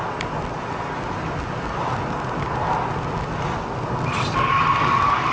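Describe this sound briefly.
Steady engine and road noise of a moving car heard from inside the cabin.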